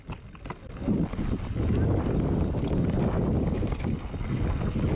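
Wind buffeting the camera microphone and mountain bike tyres rumbling over a grassy dirt trail as the bike rolls downhill, growing loud about a second in and staying loud. A few sharp clicks come just before the noise rises.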